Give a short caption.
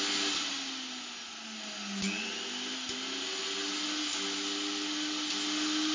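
Ashoka mixer grinder's motor running with no jar fitted, working again after its overload switch was replaced.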